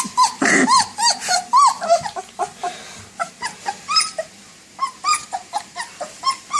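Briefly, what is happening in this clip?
A litter of young puppies crying together.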